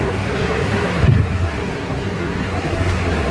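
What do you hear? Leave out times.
Steady mechanical hum with a low drone and a faint higher steady tone.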